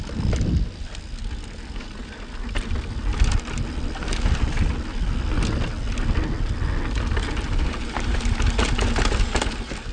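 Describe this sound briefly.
Santa Cruz Hightower mountain bike riding fast down a dirt singletrack: constant wind rumble on the camera microphone over the hiss of tyres on dirt, with frequent knocks and rattles from the bike over bumps.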